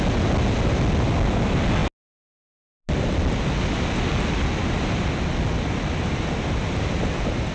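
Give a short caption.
Wind buffeting a small camera's microphone in tandem paraglider flight: a loud, steady rushing noise, heaviest in the low end.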